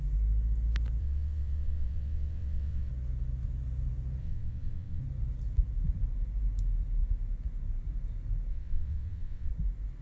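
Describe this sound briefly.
Low, steady road rumble of a moving car, heard from inside the cabin, with a few brief clicks.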